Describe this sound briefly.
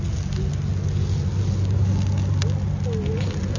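Crappie fillets sizzling on aluminum foil over smoking wood coals, with scattered crackles and pops. A steady low rumble of wind on the microphone runs underneath.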